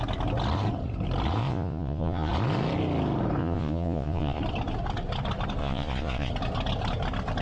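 Inboard engine of a classic mahogany runabout idling with a steady pulsing beat through its wet exhaust outlets at the transom, revved up twice about one and three seconds in before settling back to idle.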